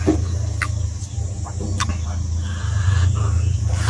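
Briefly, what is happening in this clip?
Close-up chewing and lip-smacking of a man eating rice and smoked pork by hand, heard as scattered sharp smacks and clicks.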